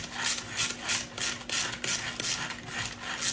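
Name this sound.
hex driver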